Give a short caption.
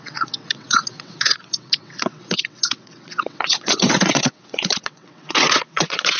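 Pringles potato chips being bitten and chewed close to the microphone: irregular crunching that comes and goes.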